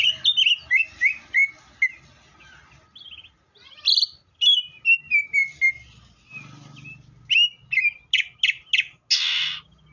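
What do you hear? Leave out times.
Male greater green leafbird singing loudly in fast trills of rapidly repeated notes. The trills alternate with varied falling whistled phrases, with short pauses between them.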